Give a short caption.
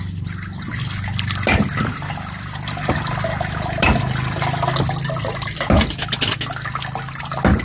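Water sloshing and being poured as vegetables are washed by hand in a metal basin.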